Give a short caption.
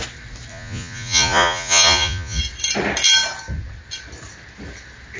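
Kichler Sterling Manor ceiling fan running with a low, steady hum, under irregular clinks, knocks and rustles that come and go throughout.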